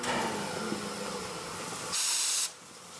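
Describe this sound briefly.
Steam locomotive hissing steam steadily.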